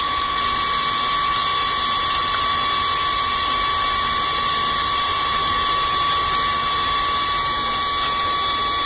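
Rotary encoder knob on a 3D printer's LCD controller clicking through its detents as it is turned, over a steady thin whine. A single sharper click comes near the end, as the knob is pressed.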